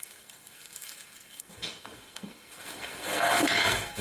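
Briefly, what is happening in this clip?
Packaging being handled: a moulded polystyrene foam insert rubbing and scraping against a cardboard box as it is worked loose and lifted out, with scattered knocks and thuds.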